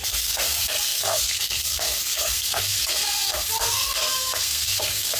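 Pieces of meat frying in hot oil in a wok, sizzling steadily, while a metal spatula stirs them with sharp scrapes and clicks against the pan about twice a second. The sizzling stops near the end.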